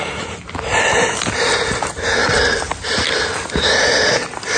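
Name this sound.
breathing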